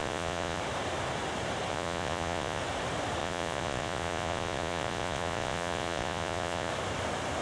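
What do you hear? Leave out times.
A steady, even rushing noise that stays the same throughout, with no bird calls or other events.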